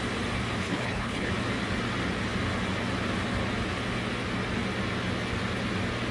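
Steady rain noise with a steady low hum underneath.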